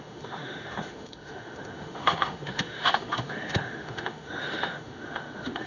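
Thin low-voltage thermostat wires being handled and taken off their connections: small clicks and rustles, with a few sharper ticks around the middle.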